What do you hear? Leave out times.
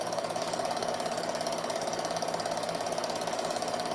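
Film projector running steadily: a continuous mechanical whir and clatter of the film-advance mechanism, with a steady hum.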